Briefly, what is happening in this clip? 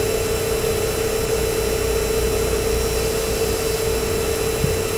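Dell PowerEdge R210 II 1U rack server's cooling fans running steadily at their settled speed during the power-on self-test: an even hum with one clear, unchanging tone. This is about as quiet as the server gets.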